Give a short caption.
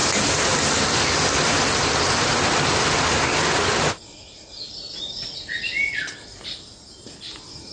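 Pork, potato and onion frying in a wok with a steady sizzle, a metal spatula clicking and scraping against the pan now and then.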